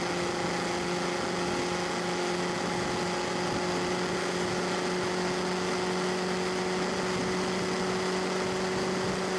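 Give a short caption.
Onboard sound of a Skip Barber Formula 2000 race car's 2.0-litre engine at full throttle.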